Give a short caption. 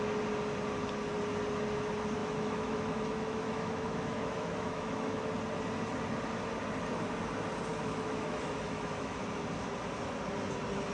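An engine speeding up.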